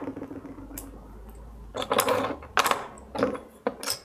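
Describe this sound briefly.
Things being handled on a woodblock carver's bench: scattered clinks and knocks of tools and objects being set down on wood, with a few bursts of paper rustling as a printed sheet is laid over the block.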